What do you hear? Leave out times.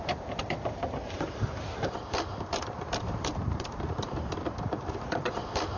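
Ratchet socket wrench with a long extension and 10 mm socket working the bolts of a truck air filter housing cover: scattered short metallic clicks, some in quick pairs.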